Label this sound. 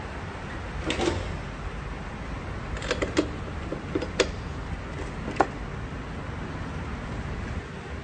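tools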